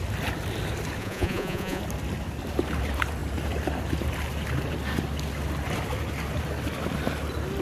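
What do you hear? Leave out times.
Paddling in an inflatable canoe: scattered small paddle splashes and drips with water lapping, over a steady low rumble of wind on the microphone.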